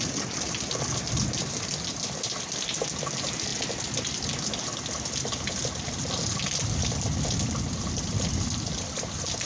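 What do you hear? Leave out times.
Steady rain falling, with many close drops ticking.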